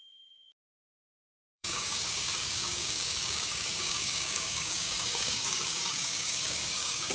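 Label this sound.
water tap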